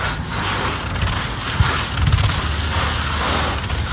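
Scratchy rasping of styrofoam insulation board being shaved flat by hand with a long tool, with a distinct stroke right at the start and then a more continuous scraping.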